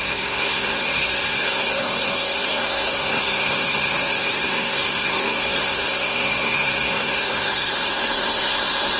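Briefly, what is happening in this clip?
VEVOR MD40 1100 W magnetic drill running a 12 mm annular cutter through about 10 mm thick steel plate.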